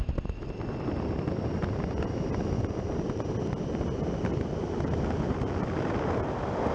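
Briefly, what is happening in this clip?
Motorcycle riding at speed: heavy wind rush over the microphone with the Triumph Street Triple's inline three-cylinder engine running under it.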